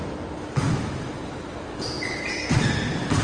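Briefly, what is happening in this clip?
A basketball bouncing and thudding on an indoor court floor, in irregular strikes through the whole stretch, with echo from the hall.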